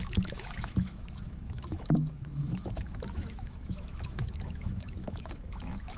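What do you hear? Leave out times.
Water sloshing and lapping against a stand-up jet ski's hull, with irregular knocks and rubbing as a swimmer grips and handles the craft from the water.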